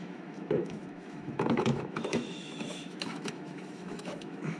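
Scattered plastic clicks and knocks from handling the air filter element and airbox seal while fitting them into a 2008 Kawasaki Ninja ZX-10R's airbox. A sharp knock under a second in is the loudest, with a quick cluster of clicks about two seconds in.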